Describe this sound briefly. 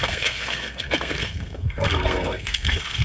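A hooked snook of about 18 to 20 inches thrashing at the surface beside the boat, a quick run of sharp splashes.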